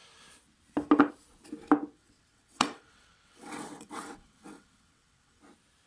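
Small wooden box handled on a wooden board: a few sharp wooden knocks about half a second in, then the box slid and set down with lighter knocks and rubbing.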